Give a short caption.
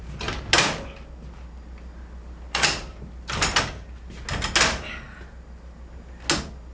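Heavy levers of a mechanical interlocking machine being thrown by hand, giving a dozen or so irregular clanks and knocks from the levers, their latches and the rod linkage. The levers work switches, locks and derails through long, poorly maintained rods and are stiff to move.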